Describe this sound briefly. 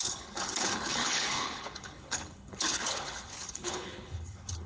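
Aluminium telescoping legs of a KingCamp bamboo folding camping table being adjusted for height: metal clicks and rattles as the legs are pulled out and locked.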